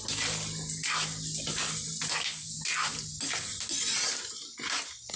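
Peanuts being stirred and turned in a pan with a metal spatula: repeated scraping and rattling strokes, about two a second, as the salted peanuts cook.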